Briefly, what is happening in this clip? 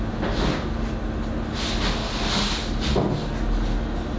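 Off-camera handling of a packed lunch container.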